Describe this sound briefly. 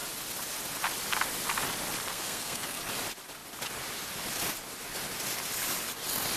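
Sandblaster nozzle blasting coal slag abrasive.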